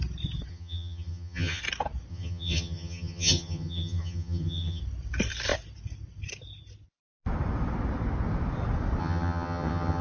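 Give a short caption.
A cat eating wet food from a plastic bowl: wet chewing and smacking with small regular clicks and a few louder crunching strokes.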